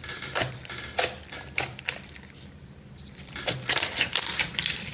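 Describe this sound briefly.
Glossy slime being squeezed, folded and pressed by hand, giving sharp wet clicks and pops in flurries with quieter spells between.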